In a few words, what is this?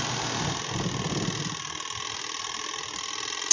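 washing machine motor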